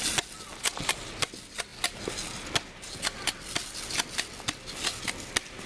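Airsoft guns firing: an irregular run of sharp clicks and pops, a few a second.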